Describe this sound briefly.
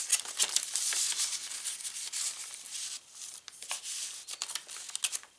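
Paper rustling and crinkling as the pages, tags and tucked paper pieces of a thick handmade junk journal are handled and turned. It comes in stretches with brief pauses between them.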